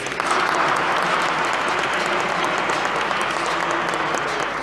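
Audience applauding, the clapping swelling about half a second in and then holding steady.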